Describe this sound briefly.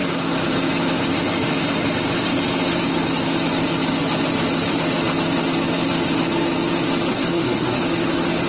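Electric mixer grinder running steadily, grinding mango pieces in its jar.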